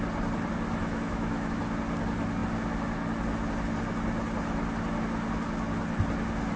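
Steady low background hum with a faint even hiss, holding a few low steady tones, and a single soft low knock about six seconds in.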